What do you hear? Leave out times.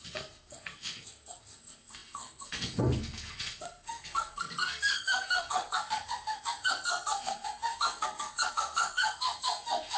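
A Parson Russell terrier puppy whining in long runs of rapid, quavering whimpers.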